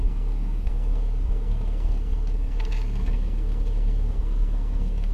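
Boat's outboard motor running at a steady pitch, with faint knocks over it.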